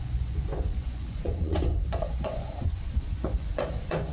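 Wooden spatula stirring ground spices into fried onions in an aluminium frying pan, scraping and tapping against the pan, with a couple of sharp knocks near the end.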